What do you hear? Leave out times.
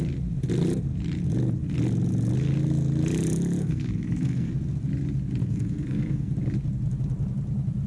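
Can-Am Renegade XMR 1000R ATV's V-twin engine running loud and steady under load through boggy ground, heard up close from the handlebars.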